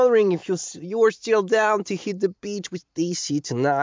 Speech > Solo speech
Surfer dude - Cringe BF voice message
Subject : Recording my friend going by OMAT in his van, for a Surfer like voice pack. Date YMD : 2025 August 06 Location : At Vue de tout albi in a van, Albi 81000 Tarn Occitanie France. Shure SM57 with a A2WS windshield on the left channel, and a Samsung A51 phone on the right channel. Weather : Sunny and hot, a little windy. Processing : Trimmed, some gain adjustment, tried not to mess too much with it recording to recording. Done inn Audacity. Some fade in/out if a oneshot.